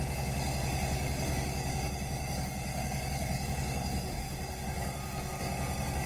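Ultrasonic seamer running as its horn and carriage travel along overlapped carpet backing, welding the two layers by frictional heat: a steady machine hum with several steady high-pitched whine tones.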